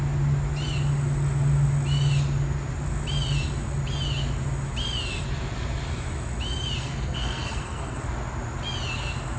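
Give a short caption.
Outdoor ambience: a high, steady insect trill that breaks off briefly now and then.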